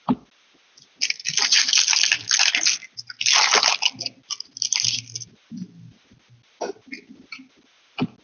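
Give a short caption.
Hockey card pack wrappers being torn open and crinkled.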